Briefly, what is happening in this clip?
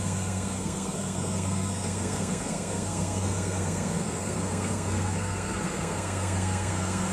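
Kubota DC-68G combine harvester running under load while cutting and threshing rice: a steady low engine hum over a wash of machine noise.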